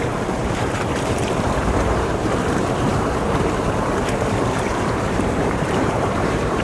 metal tube, sewage water inflow
(SD702, AT BP4025)